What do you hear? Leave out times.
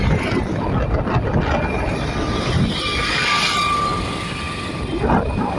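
Wind buffeting the microphone and road noise from riding in an open vehicle along a road, a steady rumble.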